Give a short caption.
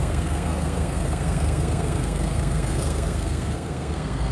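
Steady low rumble of street traffic and idling engines, with a faint high hiss over it.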